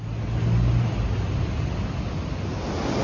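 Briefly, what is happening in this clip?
Steady wash of surf with low wind rumble on the microphone.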